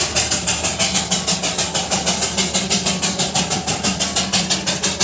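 Darjeeling Himalayan Railway toy-train steam locomotive working, a fast even beat of about six hissing steam puffs a second over a steady low hum.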